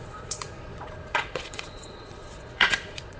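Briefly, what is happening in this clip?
Scattered light clicks and taps of typing on a computer keyboard.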